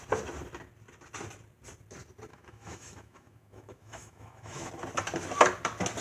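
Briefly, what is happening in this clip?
Cardboard boxes and packaging being handled.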